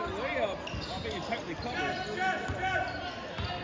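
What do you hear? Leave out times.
Basketball dribbled and bouncing on a hardwood gym floor during play, under a constant hubbub of spectators' voices in a large hall.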